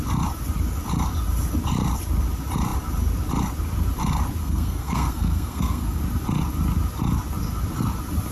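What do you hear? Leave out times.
A Siberian Forest cat purring faintly and steadily while being stroked.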